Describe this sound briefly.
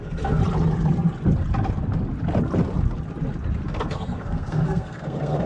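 Landing net sloshing and splashing through the water in a boat's livewell, with a few light knocks. Wind buffets the microphone throughout.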